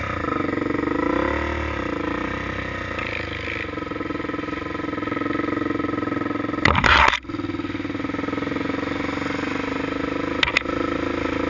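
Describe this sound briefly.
Off-road vehicle engine running steadily and changing pitch as the throttle is worked on a dirt trail.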